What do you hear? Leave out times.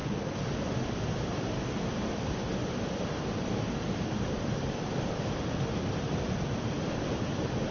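Waterfalls pouring down a narrow rock gorge: a steady rush of falling water.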